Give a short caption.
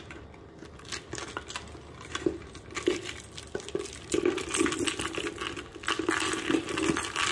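A Kurt Geiger Kensington transparent PVC crossbody bag being handled: stiff clear plastic crinkling and rustling, with light clinks from the metal chain strap.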